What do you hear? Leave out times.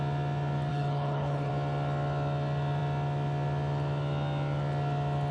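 Steady low droning hum with several held tones above it, some of which shift a few times.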